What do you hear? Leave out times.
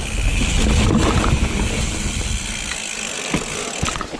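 Steel hardtail mountain bike ridden along a dirt singletrack: tyres rumbling over the trail.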